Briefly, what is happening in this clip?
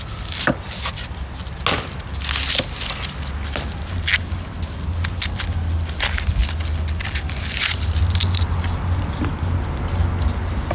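Kitchen knife cutting red onions on a thick wooden chopping board: sharp, irregular knocks of the blade striking the board.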